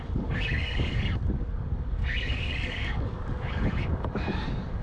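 Fishing reel cranked in several short whirring bursts, up to about a second each, as a hooked fish is reeled up. Wind rumbles on the microphone underneath.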